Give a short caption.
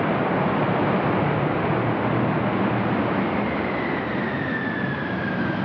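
Jet engines of Air Force One, a Boeing 747 (VC-25A) with four turbofans, as it rolls out on the runway after landing.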